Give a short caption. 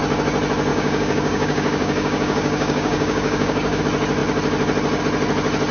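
Sawmill band saw running with a steady machine hum.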